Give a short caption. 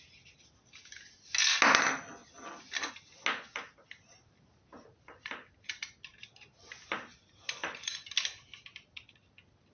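Irregular clinks, scrapes and knocks of metal and wooden gear being handled, in uneven clusters with short pauses.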